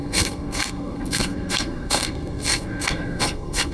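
A plastic spoon stirring loose chunky glitter and tiny glass beads in a clear plastic container. It makes short scraping, rattling strokes, about two or three a second, with one sharper click about three seconds in.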